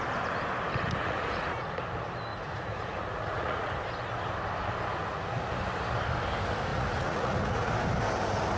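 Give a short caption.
Steady outdoor background noise.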